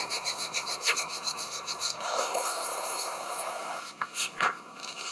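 Fast back-and-forth rubbing, about six strokes a second, as excess material is worked off the surface of a porcelain watch dial. It goes over to a steadier, smoother rub, and a single sharp click comes near the end.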